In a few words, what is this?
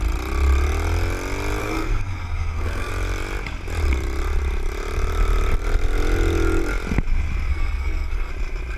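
motorcycle engine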